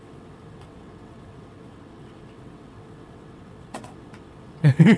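A man laughs briefly near the end, a quick run of about six 'ha' pulses, after a few faint clicks in a quiet room.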